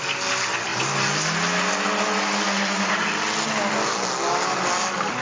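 Several micro banger racing cars' small engines revving, their pitch rising and falling and overlapping, over a steady hiss of tyres and track noise.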